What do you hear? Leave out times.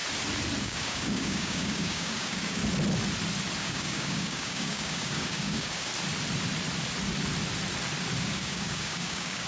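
Heavy rain pouring steadily with thunder rolling through it. Deep rumbles come in the first stretch.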